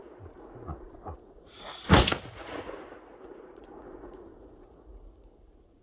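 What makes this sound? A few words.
rifle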